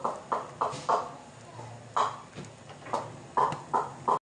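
A ladle knocking against the side of a pot while stirring thick rice porridge: a run of sharp hollow knocks, about three a second, with a pause of about a second midway. The sound cuts off abruptly near the end.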